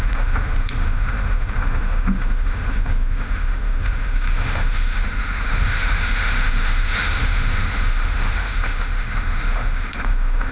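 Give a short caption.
Land Rover Freelander 2 driving over a gravel track, heard from right beside the front wheel: a steady low rumble of tyre on gravel with wind on the microphone, and sharp clicks of stones flicked against the body.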